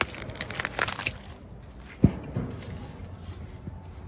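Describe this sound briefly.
An elephant's foot squashing a bunch of bananas, the peels crackling and squishing in a quick run of small crunches.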